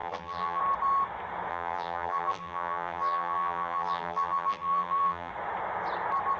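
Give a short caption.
M12 number station sending Morse code, received in upper sideband on a portable shortwave receiver: a single mid-pitched tone keyed in groups of dots and dashes with short pauses between groups. Underneath runs a steady hiss of shortwave static with frequent sharp crackles.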